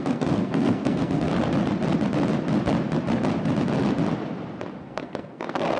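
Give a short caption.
An aerial fireworks display firing a rapid, near-continuous barrage of bangs and crackling bursts, easing off in a few brief lulls between the volleys.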